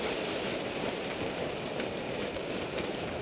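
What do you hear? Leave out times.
Steady rush of wind over the microphone of a camera on a bicycle during a downhill ride, mixed with bicycle tyres rolling over a rough gravel and broken-asphalt road.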